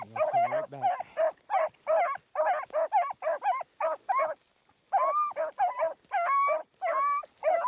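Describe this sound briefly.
A pack of beagles baying as they run a rabbit's scent trail: short barks from several hounds in quick succession, overlapping at different pitches.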